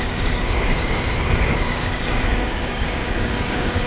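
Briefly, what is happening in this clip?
Onboard recording from a Multiplex EasyStar RC plane: the electric pusher motor and propeller whine at a steady pitch that steps up and down with the throttle, under a loud rush of wind over the microphone.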